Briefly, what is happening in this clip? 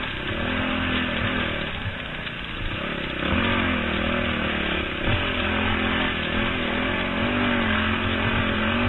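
Dirt bike engine revving up and down again and again as the bike is ridden along a rough trail, heard from a helmet-mounted camera.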